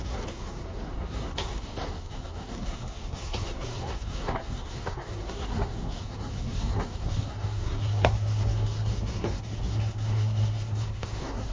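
600-grit sandpaper rubbed by hand over a plastic car headlight lens, wet-sanding off the yellowed oxidation: a steady scratchy rubbing of back-and-forth strokes. A low steady hum runs underneath, stronger in the second half.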